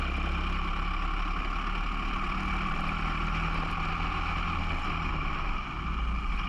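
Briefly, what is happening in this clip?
Briggs & Stratton 206 four-stroke single-cylinder kart engine running at racing speed, heard from on board the kart.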